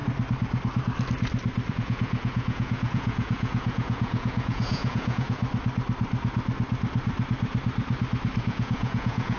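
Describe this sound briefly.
Yamaha YZF-R125's single-cylinder four-stroke engine idling steadily with an even, rapid beat.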